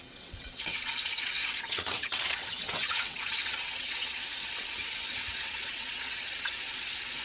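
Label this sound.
water tap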